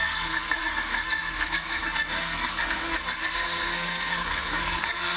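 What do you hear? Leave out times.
Race car's V6 engine running, heard from inside the stripped cockpit.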